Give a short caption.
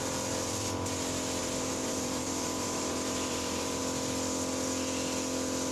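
Air-fed paint spray gun hissing steadily as it sprays clear coat, over a constant machine hum.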